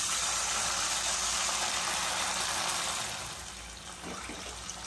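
Water poured from a glass into a hot pan of oil-fried tempering, hissing and sizzling loudly for about three seconds, then settling to a quieter sizzle.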